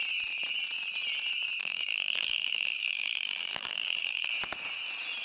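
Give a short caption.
A 750-shot Saturn missile battery firing.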